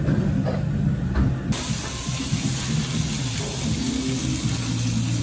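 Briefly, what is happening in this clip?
Live Ezo abalone in their shells sizzling on a hot teppanyaki griddle.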